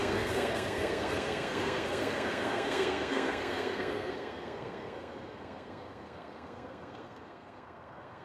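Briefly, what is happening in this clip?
A long freight train of steel waste gondolas rolling past close by: steady clatter and rumble of steel wheels on the rails.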